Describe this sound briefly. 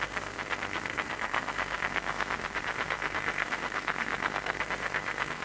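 Marching band drums beating a steady, rapid cadence of short strokes, faint under tape hiss.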